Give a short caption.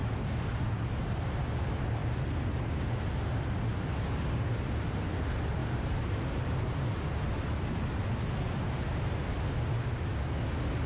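Cessna 172 in cruise flight: a steady low drone of engine and propeller under loud, constant wind rush on the wing-mounted camera's microphone.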